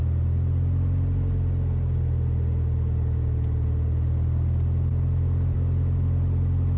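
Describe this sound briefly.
Single-engine piston airplane's engine and propeller running at taxi power, heard from inside the cockpit.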